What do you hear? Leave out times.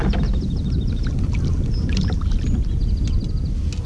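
Steady low wind rumble on the microphone and water sloshing against a kayak hull, with scattered sharp clicks and a few short runs of quick ticks.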